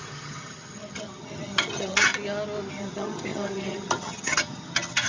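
A metal spoon stirring and scraping cooked rice in a metal cooking pot. There is a series of sharp scrapes and clinks from about one and a half seconds in, thickest near the end.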